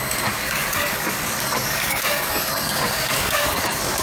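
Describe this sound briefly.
Spoke-nipple forming machine running: a steady mechanical clatter of rapid, closely spaced clicks and knocks.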